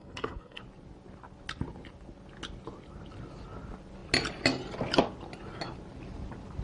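A person chewing and eating, with short clicks and clinks of a metal spoon against bowls; the loudest cluster of clicks comes about two-thirds of the way through.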